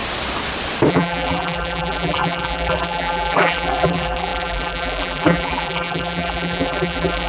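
Metal legs of a homemade burner stand being unscrewed from its plate and handled: four sharp metal knocks, the loudest about midway, with lighter ticks between.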